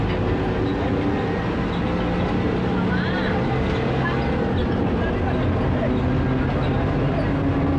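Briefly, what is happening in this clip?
City bus engine and drivetrain heard from inside the passenger cabin as the bus pulls away.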